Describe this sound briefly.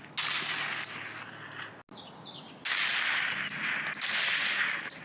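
A string of toy-gun shot sounds.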